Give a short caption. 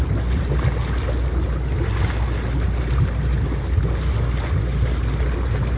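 Small motorboat under way at sea: a steady low engine drone with wind rushing over the microphone and the noise of water around the boat.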